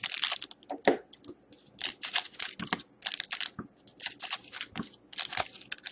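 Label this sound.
foil wrapper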